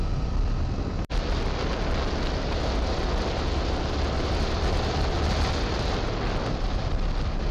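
Steady rush of wind over the microphone on a moving sport motorcycle, with engine and road noise underneath. The sound drops out for an instant about a second in.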